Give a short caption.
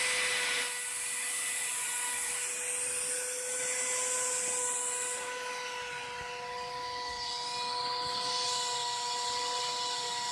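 Brushless spindle (Turnigy P2627L RC outrunner motor driving a Foredom flex-shaft handpiece) running as a steady high whine while its small bit cuts into a copper-clad circuit board.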